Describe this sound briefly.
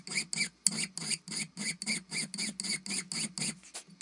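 Hand filing: a file scraped back and forth in quick, rapid strokes.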